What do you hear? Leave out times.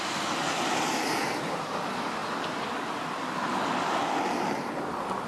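Boeing 787-8 airliner's turbofan jet engines running as it rolls down the runway after touchdown.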